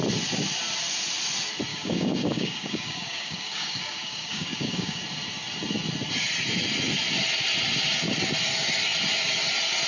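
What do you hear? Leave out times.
Bulleid Battle of Britain class steam locomotive standing at rest.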